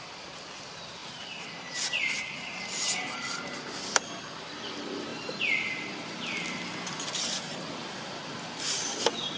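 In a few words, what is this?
animal call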